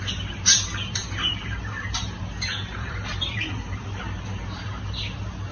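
Steady low hum of aquarium equipment running, with short high chirps and clicks scattered every second or so, the loudest about half a second in.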